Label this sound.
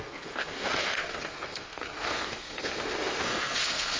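luggage handling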